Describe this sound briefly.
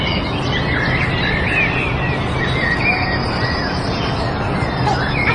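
Outdoor ambience of many small birds chirping in short calls over a steady background hiss.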